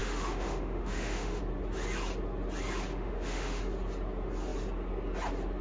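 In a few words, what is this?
cloth wiping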